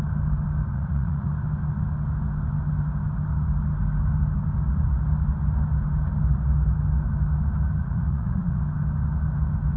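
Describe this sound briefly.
Diesel engine of a KiHa 66 railcar running with a steady low hum and rumble, heard from inside the passenger cabin.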